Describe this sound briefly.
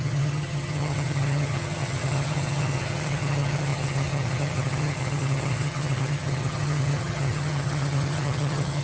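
1991 Toyota 4Runner's V6 engine idling steadily, a low even hum.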